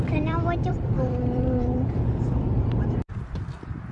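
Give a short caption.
Steady low road and engine rumble inside a moving car's cabin.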